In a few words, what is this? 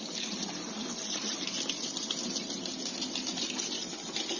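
water spray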